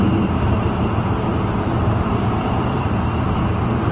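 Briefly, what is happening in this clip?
Interior running noise of a Swiss S-Bahn commuter train in motion: a steady rumble of wheels on the rails heard inside the carriage.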